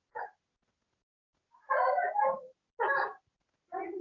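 Short calls from a pet animal, in three brief bursts; the longest comes about two seconds in.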